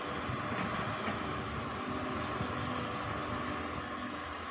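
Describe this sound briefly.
Hyundai crawler excavator's diesel engine running under load as it digs into a soil pile, a steady low rumble with a steady high hiss above it.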